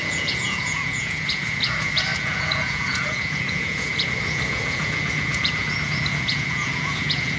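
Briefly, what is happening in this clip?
Small birds chirping in short, scattered calls over a steady high-pitched drone that runs throughout.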